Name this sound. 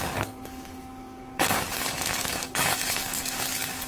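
arc welding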